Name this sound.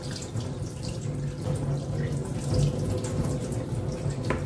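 water tap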